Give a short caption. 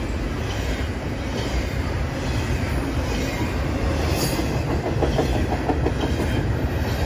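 Double-stack container freight train's well cars rolling past close by: a steady rumble of steel wheels on rail, with repeated clicks as the wheels pass over the track.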